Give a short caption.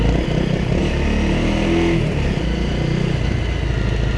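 Honda CRF250L's single-cylinder engine running as the motorcycle is ridden along a forest road.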